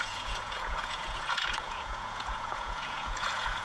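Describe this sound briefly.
Shallow river current running and splashing around the waders at the bank, with frequent sharp knocks and splashes as a netted sockeye salmon is handled at the water's edge.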